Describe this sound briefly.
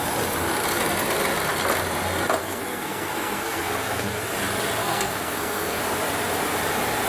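ILIFE A4 robot vacuum cleaner running steadily, its suction motor and brushes humming as it travels over a rug and onto hardwood floor. There are a few brief knocks along the way.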